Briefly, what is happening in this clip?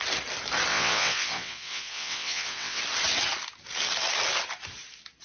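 Tissue-paper sewing pattern rustling and crinkling as it is lifted off and moved aside, with soft handling of the fabric.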